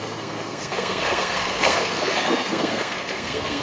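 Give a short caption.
Water sloshing and splashing as an elephant moves about in a shallow pool.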